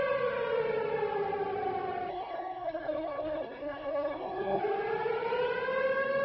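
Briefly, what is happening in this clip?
Civil-defence sirens wailing.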